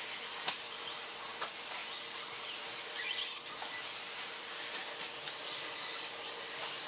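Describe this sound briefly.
Electric 4WD RC buggies with 13.5-turn brushless motors running laps on a dirt track: a steady high-pitched motor and drivetrain whine over a hiss. A couple of sharp clicks come from the cars hitting the track.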